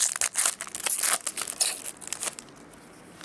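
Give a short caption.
A foil trading-card pack wrapper torn open and crinkled by hand.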